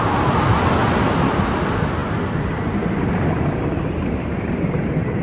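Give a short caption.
Electroacoustic soundtrack drone of dense rumbling noise.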